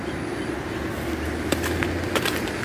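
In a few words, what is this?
road traffic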